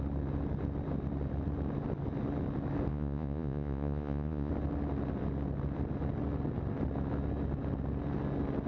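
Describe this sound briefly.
Fox 35 two-stroke glow engine with muffler on a control-line model plane, running steadily at high speed, heard close from a camera on the wing.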